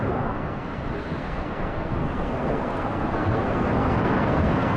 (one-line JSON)
{"title": "South West Beach, Notia Rodos, Griechenland - Rhodos, South-West Beach", "date": "2021-10-23 11:00:00", "description": "Mediterranean Sea on the beach at noontime. Only a slight breeze. The place is called Wave-Beach by the locals, due to the sea usually building up high waves on this side of the island. Not so on this day which made recording possible. Binaural recording. Artificial head microphone set up on the ground, about four meters away from the waterline using an umbrella as windshelter. Microphone facing north west .Recorded with a Sound Devices 702 field recorder and a modified Crown - SASS setup incorporating two Sennheiser mkh 20 microphones.", "latitude": "35.96", "longitude": "27.73", "timezone": "Europe/Athens"}